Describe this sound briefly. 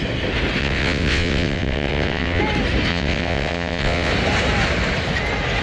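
Passenger train cars rolling past close by, their wheels clattering steadily over the rail joints.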